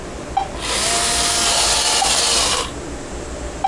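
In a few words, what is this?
servo motor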